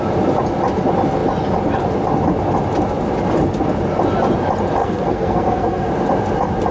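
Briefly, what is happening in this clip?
Passenger-cabin running noise of an SJ 3000 (X55) electric train at speed: a steady rumble of wheels on rails with a fine, fast clatter.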